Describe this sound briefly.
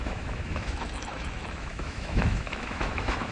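Mountain bike riding fast down a dirt and root-strewn forest trail: tyres rumbling over the ground and the bike rattling and knocking over bumps, with wind rushing on the camera's microphone.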